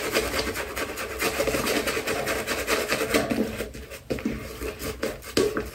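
A 24 mm silvertip badger shaving brush working shaving soap into a lather on a three-day stubble: a faint, quick scratchy swishing that thins to a few separate strokes near the end. This is face lathering, with water just added to a lather that was still too dry.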